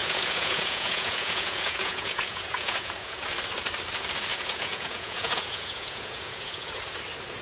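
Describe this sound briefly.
Rushing whoosh of a large flock of starlings' wings passing close overhead, with scattered crackling clicks.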